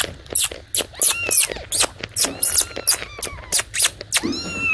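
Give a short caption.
Very young Persian kitten mewing: rapid, repeated short high-pitched squeaky mews.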